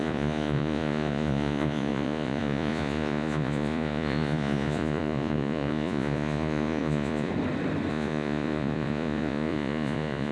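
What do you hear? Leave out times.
New York City subway G train rumbling along the track, heard from inside the car, with steady wheel and running noise as it slows to a stop at a station.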